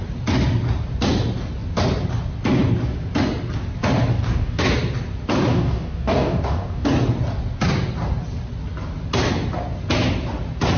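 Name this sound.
kick paddle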